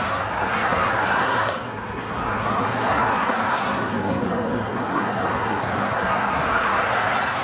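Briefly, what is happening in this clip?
Busy road traffic passing beneath, one vehicle after another in repeated swells of tyre and engine noise.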